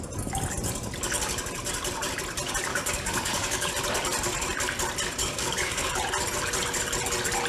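Wire whisk beating lemon juice and olive oil in a glass bowl: a fast, steady run of whisk strokes sloshing the liquid and clicking against the glass, picking up about half a second in, as the oil is worked in to emulsify a vinaigrette.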